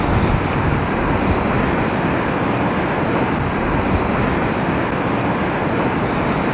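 Steady wash of rough sea and wind, with wind buffeting the microphone.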